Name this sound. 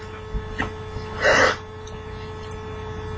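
breathing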